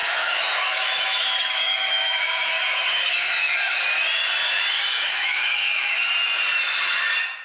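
The speaker of a 1936 Philco 37-640X tube radio console gives out a steady hiss of static, with faint whistles that wander up and down in pitch, as when the set is tuned off a station. The sound dies away near the end.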